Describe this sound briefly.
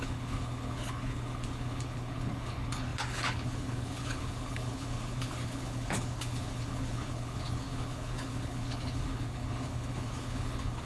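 Steady low hum of a restaurant kitchen with food sizzling on a griddle, broken by a few sharp clicks of utensils.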